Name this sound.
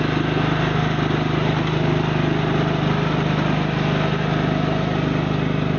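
lawn tractor engine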